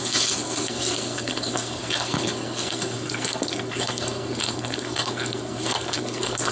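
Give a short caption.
A person chewing food close to the microphone, with irregular crunches and small mouth clicks.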